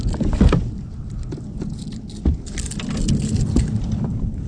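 A freshly caught white bass being swung aboard a kayak and unhooked from a crankbait: scattered taps, rattles and flaps, the loudest a sharp knock about half a second in, over a low steady rumble.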